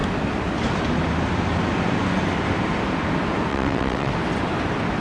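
Steady city traffic noise with a low engine rumble.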